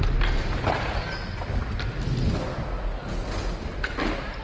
Stvanice Skatepark has a history dating to 1993, since that time it has became recognised not only in the Czech Republic In the world as well. This park is namely very modern and hosts prestigious competitions such as the Mystic Sk8 Cup.